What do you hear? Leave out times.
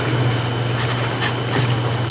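Paper being handled by hand while decorating a planner page.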